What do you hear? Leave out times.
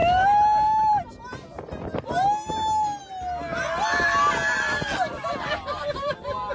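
Excited people shouting long drawn-out calls while a red snapper is reeled to the boat.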